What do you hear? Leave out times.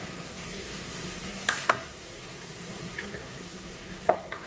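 Utensils knocking and scraping against a large stainless steel cooking kettle as raw chicken pieces are stirred and the bloody liquid that came out of the meat is scooped off.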